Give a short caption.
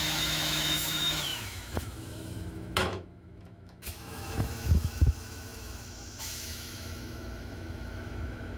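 Restroom fixtures of a Long Island Rail Road M7 railcar being worked over the car's steady running rumble: several short hisses of water from the sink unit.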